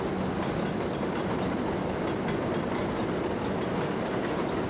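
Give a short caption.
New York City Subway 1 train running on elevated steel track: a steady noise of wheels and cars passing.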